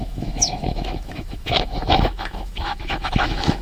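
A small white dog panting close to the microphone, in short, irregular breaths.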